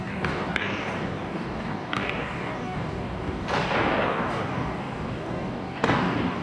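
Carom billiard balls clicking in a large echoing hall: a sharp click about half a second in as the cue strikes the ball, a second click a little later as balls meet, and a louder knock near the end. A brief rush of noise comes in around the middle.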